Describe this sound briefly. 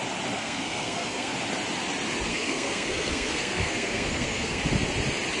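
Shallow mountain stream rushing over stones: a steady water hiss that grows louder through the first two-thirds.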